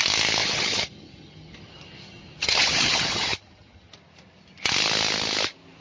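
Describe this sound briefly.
Cordless impact wrench hammering bolts down on a diesel engine's cylinder head, one bolt after another.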